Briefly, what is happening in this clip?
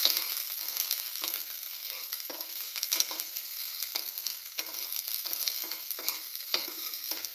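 Chopped shallots sizzling in hot oil in a pan, with frequent short clicks and scrapes of stirring.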